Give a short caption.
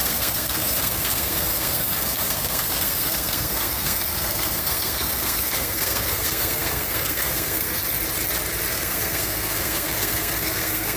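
An engine running steadily, with a low rumble.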